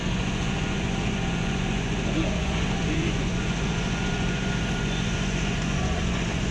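Steady diesel drone of a MAN truck-mounted concrete boom pump and a transit mixer running, with a deeper surge about every three and a half seconds.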